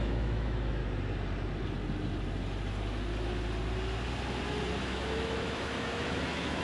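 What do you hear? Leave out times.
Loaded Thaco Forland FC950 log truck's diesel engine working hard as it climbs a muddy slope on a cable.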